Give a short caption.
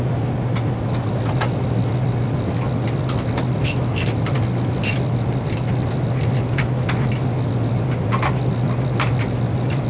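Bridgeport milling machine head being loosened and tilted over with a wrench: a run of metal clicks and ratchet-like ticks.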